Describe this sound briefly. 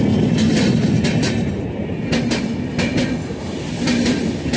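Express passenger train coaches passing close by at speed, the wheels clicking rapidly over rail joints over a steady rumble.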